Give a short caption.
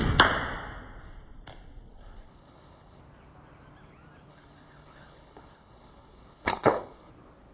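Slingshot shots at a target.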